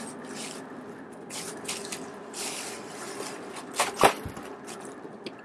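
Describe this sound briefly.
Bubble wrap crinkling and rustling in short, irregular bursts as a cat paws and noses at it.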